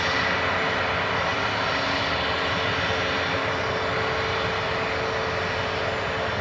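Airbus A320neo jet engines running at low power on the ground, a steady rush of engine noise with a held tone underneath.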